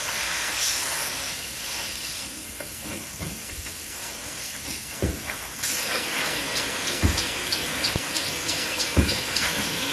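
Spray foam injection gun hissing steadily as foam is forced through a hole into an existing wall cavity. A few dull knocks come through, and in the second half a run of light clicks comes about twice a second.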